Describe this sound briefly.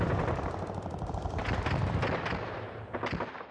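Battle gunfire.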